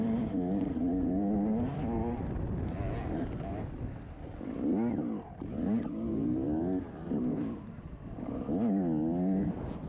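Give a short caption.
Dirt bike engine revving up and down as the rider works the throttle along a tight woodland trail.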